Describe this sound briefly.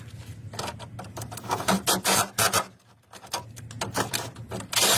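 Hand tools and metal cable lugs on a circuit breaker's bolted terminals: scattered metallic clicks and clatter as cables are fitted and tightened.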